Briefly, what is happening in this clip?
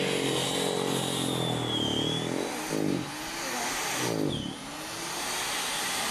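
Corded electric snow thrower running.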